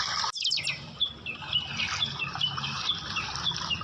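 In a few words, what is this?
birds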